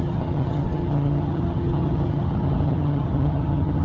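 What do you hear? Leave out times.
Mercedes-Benz Citaro C2 LE city bus under way at steady speed, heard from the rear seats near the engine: a continuous deep engine drone with tyre and road rumble.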